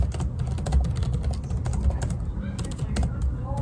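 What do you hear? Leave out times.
Rapid clicking of typing on a computer keyboard, with faint voices in the background.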